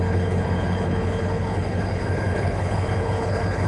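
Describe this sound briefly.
EMD GT22CW diesel-electric locomotive idling while standing at the platform: a steady, heavy low rumble with an even pulse.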